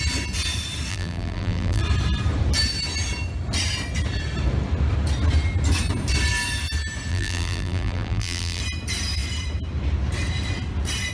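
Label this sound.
freight train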